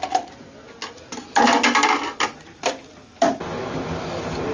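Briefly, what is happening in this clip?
Clattering and tapping of empty aluminium beer cans and red plastic cups being gathered up on a countertop.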